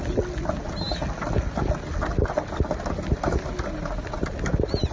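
Pigeons pecking seed off a wooden board: irregular light taps, thickening into a quick run about five seconds in.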